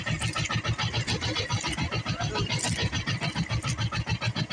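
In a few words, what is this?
boat engine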